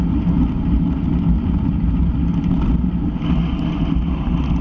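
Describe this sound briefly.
Mountain bike rolling fast over dirt and gravel lanes, heard from a camera mounted on the bike. A steady low rumble of wind and tyre noise on the microphone is broken by frequent sharp clicks and rattles from stones and the bike.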